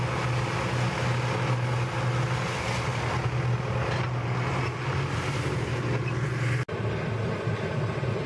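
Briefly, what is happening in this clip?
A diesel tractor engine running steadily with a strong low hum.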